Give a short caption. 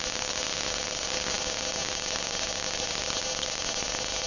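Stock car's V8 engine running flat out at steady revs, picked up by an in-car camera: a harsh, distorted hiss with a steady hum under it.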